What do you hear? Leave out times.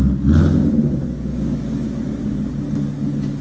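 S550 Mustang GT's 5.0 V8 through Borla S-type axle-back mufflers with the resonators deleted, idling with a steady low rumble and blipped up in short throttle revs, about fifteen times, often in pairs.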